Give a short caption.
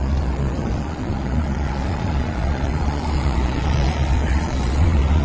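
Steady road traffic noise from cars passing on a city street, with wind buffeting the phone's microphone as a continuous low rumble.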